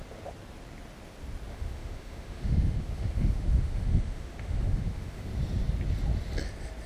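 Wind buffeting the moving camera's microphone: a low, gusty rumble that grows louder about two and a half seconds in.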